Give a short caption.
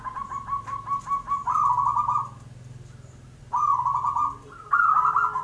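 Zebra doves (perkutut) cooing: repeated calls, each a fast run of short staccato notes.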